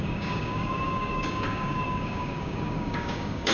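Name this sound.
ceiling light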